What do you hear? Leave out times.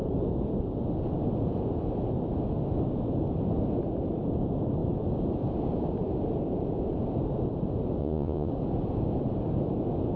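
Steady, heavy rush of airflow buffeting the microphone of a camera mounted on a hang glider's wing in flight.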